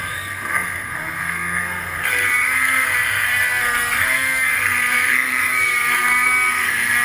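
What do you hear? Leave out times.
Snowmobile engine running under throttle, its pitch rising and falling again and again as the rider works the throttle.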